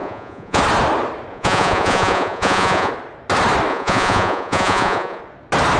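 Rifle fired one shot at a time in a quick, slightly uneven string of about nine shots, roughly one every half second to a second. Each report rings out with a long echo tail.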